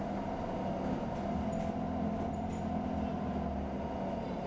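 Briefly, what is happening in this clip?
Nova Bus LFSA articulated city bus under way, heard from on board: a steady engine and drivetrain drone over a low rumble.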